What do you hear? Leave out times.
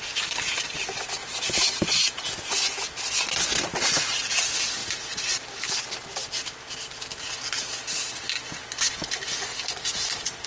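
Thick coloured drawing paper rustling and crinkling under the fingers as a folded origami pig is creased and shaped by hand, with scattered small clicks of the paper.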